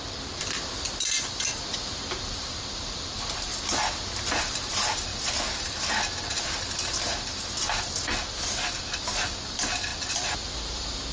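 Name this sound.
frying pan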